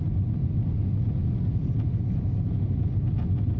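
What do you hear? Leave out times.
Steady cabin roar inside a Boeing 777-200 climbing out after takeoff: engine and airflow noise, heaviest in the low rumble, with a faint steady high tone above it.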